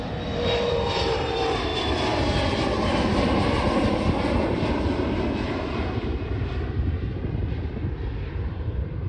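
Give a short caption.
Twin General Electric CF34-8C turbofans of a CRJ-700ER regional jet at takeoff power as it climbs out past overhead.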